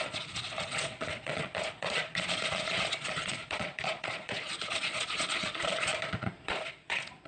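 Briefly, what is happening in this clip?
A plastic rice paddle scraping and tapping against a plastic bowl in rapid, uneven strokes as boiled, peeled shrimp are mashed into a paste.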